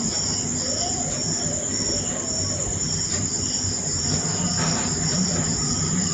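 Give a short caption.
Insects chirping.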